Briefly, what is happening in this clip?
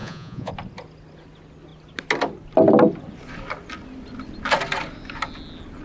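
Thin wire and wire mesh being laced, twisted and cut with pliers: scattered irregular clicks and rattles.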